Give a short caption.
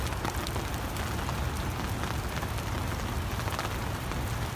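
Steady rain falling on wet leaves and ground.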